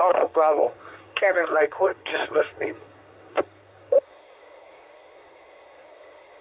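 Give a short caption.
Two-metre FM ham repeater traffic heard on a receiver.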